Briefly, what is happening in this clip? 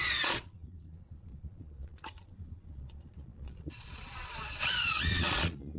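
DeWalt 18V brushless impact driver driving wood screws through a steel angle bracket into timber.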